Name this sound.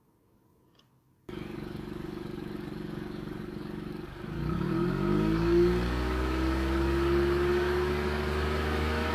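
car exhaust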